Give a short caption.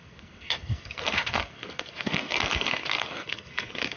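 Eating and handling food: a spoon clicking and scraping against a bowl, with crinkling of plastic food packaging, as a run of small sharp clicks and crackles.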